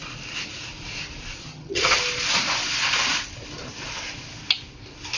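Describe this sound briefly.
HiYi Lab MX-T6-S tube roller mixer running, its rollers turning with a rubbing hiss that swells and fades irregularly.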